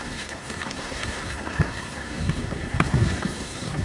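Batter-coated raw banana fritters deep-frying in hot oil in an earthen pot, the oil sizzling steadily. A few sharp clicks and light knocks come from a wooden slotted spoon and a wire-mesh strainer as they scoop the fritters out.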